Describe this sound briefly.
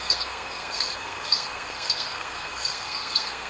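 Small songbirds chirping faintly: short high notes repeated at irregular intervals over a steady faint hiss of outdoor background noise.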